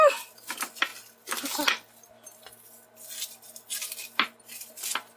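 Plastic cling wrap being peeled off a plate, crinkling in short bursts, with light clinks of a dish and glass bowl set on a wooden board.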